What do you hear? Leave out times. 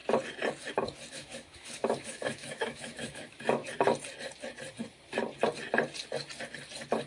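Pestle grinding chilies, ginger, kencur and garlic into a paste against a stone mortar (cobek): continuous irregular scraping and crushing strokes.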